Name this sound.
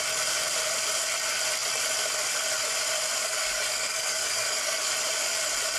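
coffee grinder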